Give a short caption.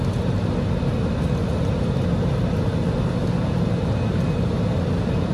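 Steady cabin noise of an Airbus A320-200 climbing out, heard from a window seat over the wing: a loud, even rumble of the engines and airflow with a faint steady whine above it.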